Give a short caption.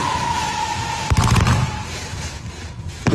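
Fireworks going off.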